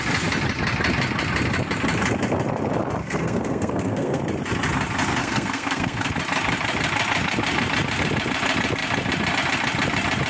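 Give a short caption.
Small fishing boat's engine running steadily at idle.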